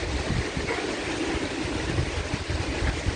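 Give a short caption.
Steady hiss of running water, with a faint uneven low rumble beneath.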